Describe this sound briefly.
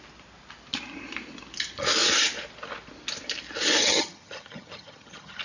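A person eating spicy ramen noodles.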